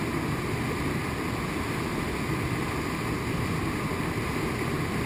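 Whitewater rapid rushing steadily as the creek pours over a rocky ledge drop, at a low flow of about 500 cfs.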